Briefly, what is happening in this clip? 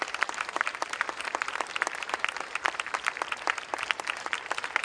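Audience applauding.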